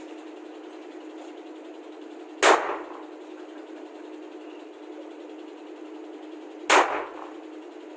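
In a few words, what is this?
rifle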